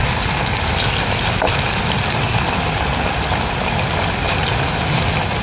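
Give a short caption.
Battered slices deep-frying in a wok of hot oil, a steady sizzle and bubbling.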